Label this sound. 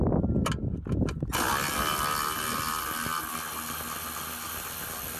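power tool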